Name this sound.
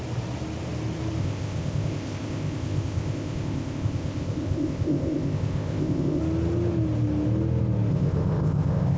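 jet boat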